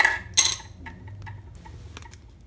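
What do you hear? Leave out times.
Hands working a plastic slime tub and squeezing pink slime. A handful of short, sharp clicking and crackling sounds with quiet stretches between them.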